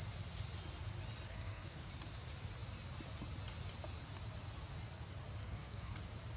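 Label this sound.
insects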